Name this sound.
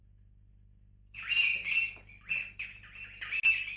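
human voice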